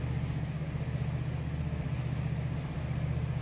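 Meridian 341 motor yacht's inboard gas engines running steadily under way at cruise, around 2,000 RPM: a loud, low, even drone with a fast throb.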